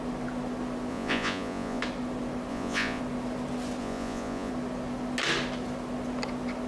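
Lips smacking and pressing together to spread freshly applied lip gloss: several short wet clicks, the loudest about five seconds in, over a steady low hum.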